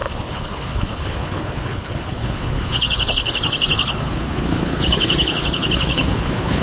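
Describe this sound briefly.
Road traffic of cars and motorcycles heard from a moving bicycle, with a steady low wind rumble on the microphone.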